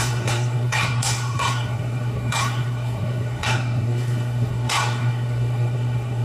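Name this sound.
spatula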